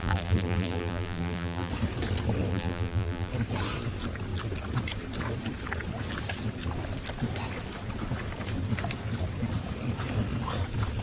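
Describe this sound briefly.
A herd of wild boar feeding close together: a dense, steady jumble of small crunching, rustling and shuffling noises in mud and leaf litter.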